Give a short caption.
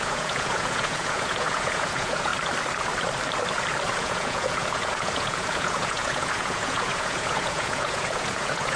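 Small stream babbling over rocks: a steady rush of water with many small splashes and trickles.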